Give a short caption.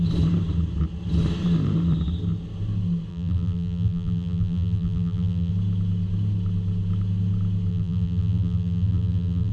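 Subaru EJ25 SOHC 2.5-litre flat-four engine running on its first start after conversion, idling steadily.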